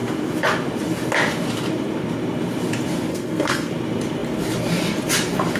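A handful of short, light clinks over a steady low room hum, the loudest about a second in.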